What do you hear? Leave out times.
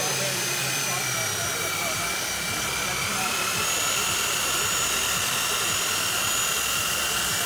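Lake Country UDOS 51e electric dual-action polisher, set to its 21 mm stroke, running at high speed with a foam pad on a panel.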